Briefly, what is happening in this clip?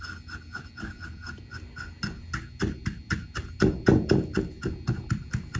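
Stainless steel measuring cup pressing graham cracker crumbs into a glass pie plate.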